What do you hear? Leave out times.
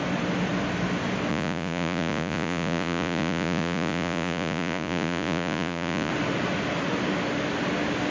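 Steady hum of a standing 500-series Shinkansen's air-conditioning and equipment fans, with a low droning tone.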